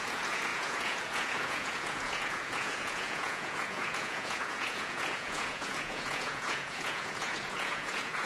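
Audience applauding at the end of a lecture: many people clapping steadily.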